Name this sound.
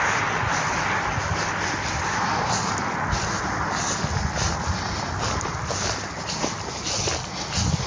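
wind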